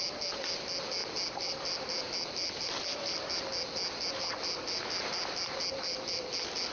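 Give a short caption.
A steady chorus of insects trilling high-pitched in a fast, even pulsing rhythm, with a few faint clicks over it.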